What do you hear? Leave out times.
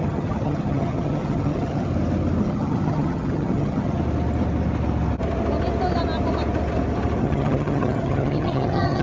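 Husqvarna riding lawn mower engine running steadily while cutting long grass.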